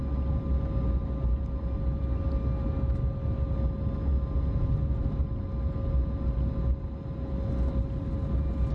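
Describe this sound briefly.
Airliner cabin noise while taxiing: a steady low rumble from the jet engines at taxi power, with a constant hum held on two steady pitches.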